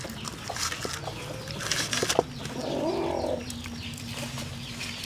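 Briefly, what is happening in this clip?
Hands rubbing coarse salt into a whole fish and shifting it about in a metal pan, with small scrapes and knocks.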